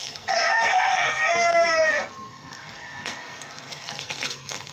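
A rooster crows once, a loud call of nearly two seconds that falls in pitch at the end. Afterwards come scattered small clicks and crinkles of a plastic-wrapped package being handled and cut with scissors.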